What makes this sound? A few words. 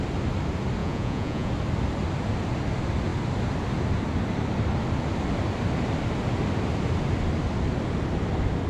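rushing noise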